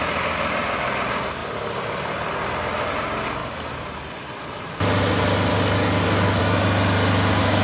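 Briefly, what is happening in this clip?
Scania P92M fire truck's diesel engine running as the truck pulls slowly away.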